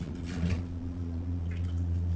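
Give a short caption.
A whole smoked turkey being lifted off an electric smoker's rack with a carving fork and spatula: a few faint, wet ticks of the meat and dripping juices, scattered over a steady low hum.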